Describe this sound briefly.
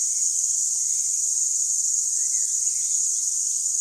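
Steady high-pitched insect chorus in the forest.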